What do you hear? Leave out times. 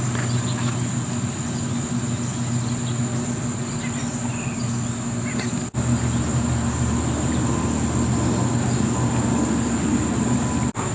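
Steady high-pitched chorus of insects in the grass, like crickets, running without a break.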